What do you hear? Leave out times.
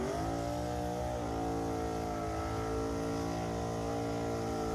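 NASCAR Cup stock car's V8 engine revving hard during a burnout, its pitch swinging up and down over and over, with the rear tyres spinning and smoking.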